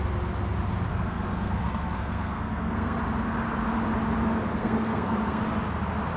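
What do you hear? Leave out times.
A motor vehicle's engine running at a steady low pitch up on the roadside.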